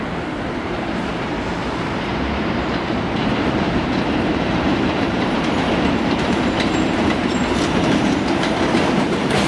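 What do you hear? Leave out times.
R160 subway train arriving on an elevated line: wheel-on-rail rumble and clatter grow louder as it comes alongside the platform.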